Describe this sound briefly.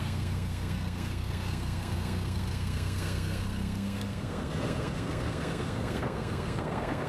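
ATV engine running under way, its pitch rising and falling as the throttle and speed change, with a steady rush of wind and terrain noise.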